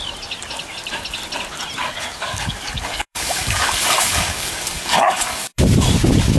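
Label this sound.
dog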